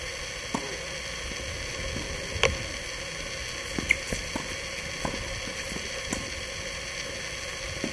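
Tennis balls struck by rackets and bouncing on a hard court during a doubles rally, heard as irregular sharp pops over a steady hiss. The pickup is a camera's built-in microphone.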